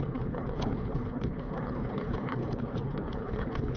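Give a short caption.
Steady rush of wind and road noise on a handlebar-mounted camera as a bicycle rolls along a paved road, with short clicks and rattles scattered throughout.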